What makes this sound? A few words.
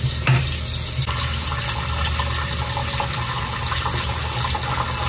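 kitchen sink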